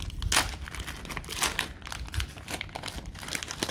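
Trading card pack wrapper crinkling and tearing as it is opened by hand: a quick, irregular run of crackles.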